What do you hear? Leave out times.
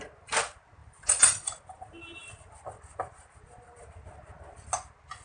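Kitchen utensils being handled at a gas stove: metal tongs, an iron tawa and a steel plate give a few scattered sharp knocks and clinks.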